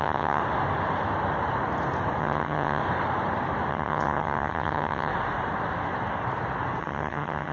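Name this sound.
passenger train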